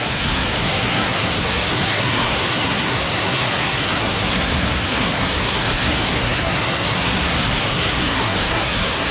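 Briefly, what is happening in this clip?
Waterfall cascading over rock ledges.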